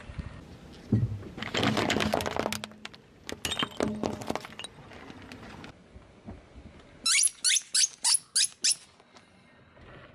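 Crunching and cracking under a car tyre, then six rubber ducks squeaking in quick succession, about three a second, each squeak rising in pitch as the tyre rolls over them.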